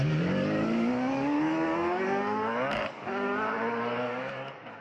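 Open-wheel hillclimb race car accelerating hard away uphill, its engine revs climbing. About three seconds in there is a quick upshift, then the revs climb again as the car fades into the distance.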